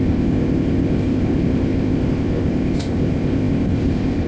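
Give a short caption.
Cummins ISL9 diesel engine of a 2011 NABI 40-SFW transit bus, heard on board.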